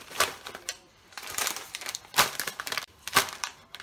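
Plastic food packets crinkling and rustling as they are set down one after another on a countertop, in about four short bursts roughly a second apart.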